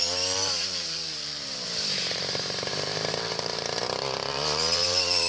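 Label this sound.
brush cutter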